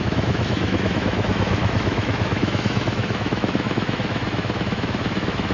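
Kaman K-MAX K-1200 intermeshing twin-rotor helicopter hovering overhead with a tree slung on a long line, its turbine and counter-rotating rotors making a loud, steady noise with a fast, even rotor chop.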